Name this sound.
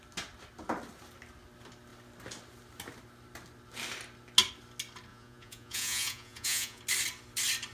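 socket ratchet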